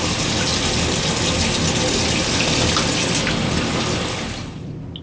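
Water running steadily from a bathroom sink faucet into the basin as hands are washed under the stream; it fades out about four and a half seconds in.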